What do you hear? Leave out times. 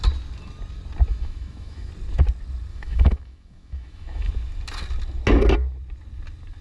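BMW R1150GS Adventure motorcycle under hard braking on a dirt track, clunking and rattling with a run of sharp knocks.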